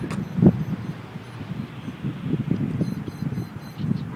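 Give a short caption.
Electric twelve-rotor RC multicopter (dodecacopter) hovering low, its propellers and motors making a steady whirring noise.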